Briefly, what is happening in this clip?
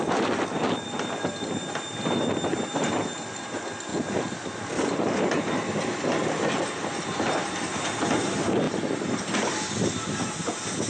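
Vintage train running on the rails: wheels clattering and knocking over the track, with a faint high squeal at times.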